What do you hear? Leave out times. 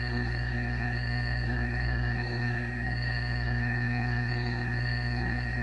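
Steady electrical hum made of several fixed tones, with a continuous high, pulsing insect trill over it, like crickets.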